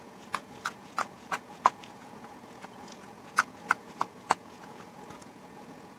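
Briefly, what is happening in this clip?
Pink slime being poked and pressed with the fingers, giving off sharp popping clicks.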